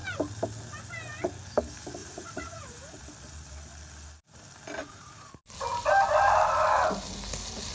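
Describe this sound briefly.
Snake pieces frying in shallow oil in a nonstick wok: a steady sizzle, with a few clicks of metal tongs against the pan as they are turned.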